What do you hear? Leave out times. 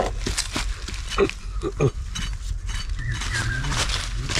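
Knife blade scraping the bristles off a slaughtered pig's hide in repeated short rasping strokes.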